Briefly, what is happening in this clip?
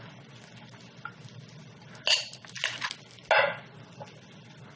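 Metal tongs tossing a salad of arugula, torn pita and tomatoes in a glass bowl and lifting it onto a plate: a few irregular sharp clinks of metal on glass between soft rustles of leaves.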